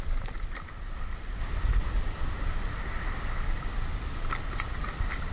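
Wind rumbling on the microphone over choppy lake water, with a few short splashes or knocks near the end.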